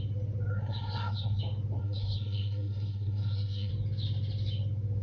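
Small birds chirping in short, repeated calls over a steady low electrical hum.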